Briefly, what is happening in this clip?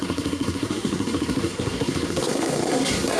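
2008 Yamaha YFZ450 quad's single-cylinder four-stroke engine idling with an even pulse.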